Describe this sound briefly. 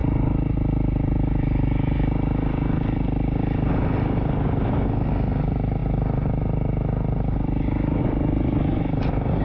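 Yamaha YZ450F dirt bike's single-cylinder four-stroke engine running at a fairly steady pitch while being ridden through sand, with wind noise on the microphone.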